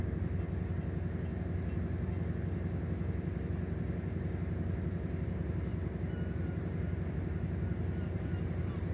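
Steady low hum with several even low tones from the PolRegio Impuls II EN63H hybrid multiple unit approaching from far off, holding at much the same level.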